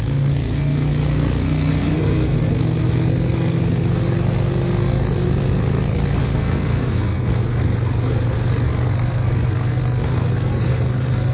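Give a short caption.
Harley-Davidson Sportster XL883's 883 cc V-twin running through shotgun exhaust pipes under way. Its note is steady.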